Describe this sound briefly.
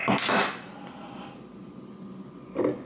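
Glass beer bottle being opened with a bottle opener.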